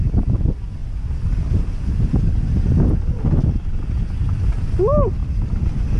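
Wind buffeting an action camera's microphone on a mountain bike ridden fast down a dirt singletrack, a steady low rumble broken by many small knocks as the bike rattles over bumps. A short squeak rises and falls once about four and a half seconds in.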